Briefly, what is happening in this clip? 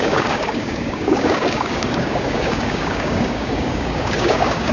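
Shallow river water rushing, with a few irregular sloshing splashes of someone wading through it.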